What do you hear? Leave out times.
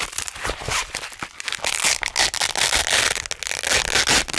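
Hook-and-loop (Velcro) fastener being peeled apart and pressed back, held close to the microphone: a super crunchy crackling tear as the hook circle pulls off the loop fabric, repeated over and over with a few brief pauses.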